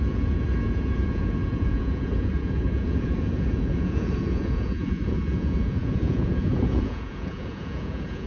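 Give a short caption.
Freight train of covered hopper cars rolling steadily past, a continuous rumble of wheels on rail.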